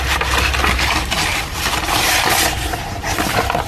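Old magazine pages rustling as hands handle them and roll them up, with a louder rustle about two and a half seconds in.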